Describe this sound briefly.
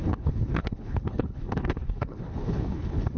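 Racehorses galloping on turf, close, rapid hoofbeats with heavy wind noise on the rider's camera microphone.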